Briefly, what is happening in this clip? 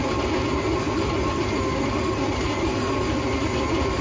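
Electric stand mixer running steadily, its beater creaming soft butter and sugar in a metal bowl.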